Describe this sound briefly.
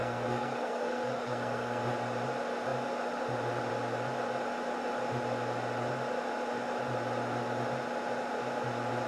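Scotle IR360 rework station running a reflow preheat: a steady whoosh of its hot-air blowers and fans, with a faint steady whine.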